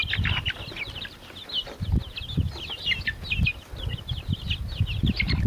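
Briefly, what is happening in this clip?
A flock of young chickens peeping and cheeping nonstop in short high calls while they peck at bread.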